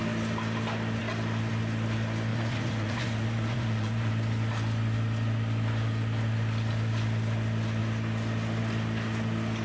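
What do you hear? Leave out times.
Compact tracked mobile crusher running steadily: a constant low drive hum under a continuous grinding, rattling noise as material is crushed and pours out of the discharge chute.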